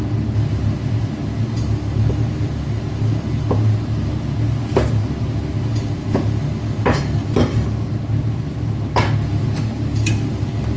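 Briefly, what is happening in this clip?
Kitchen utensils and dishes clinking and knocking on a counter, about a dozen short, sharp clinks at irregular intervals, over a steady low hum.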